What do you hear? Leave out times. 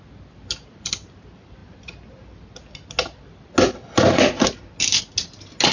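Cardboard toy packaging being handled.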